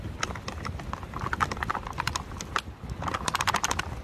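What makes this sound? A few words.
clicks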